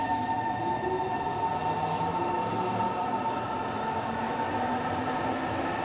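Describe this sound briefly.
Tokyo Metro 03 series subway train accelerating out of the station.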